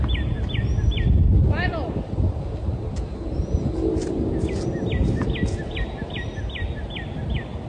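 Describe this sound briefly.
A tennis ball being hit back and forth on an outdoor court.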